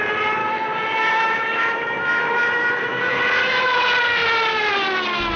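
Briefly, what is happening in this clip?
Propeller aircraft engine droning. Its pitch rises slightly.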